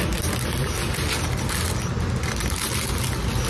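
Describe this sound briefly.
Clear plastic film being peeled off a microwaved frozen-meal tray and handled, crinkling faintly.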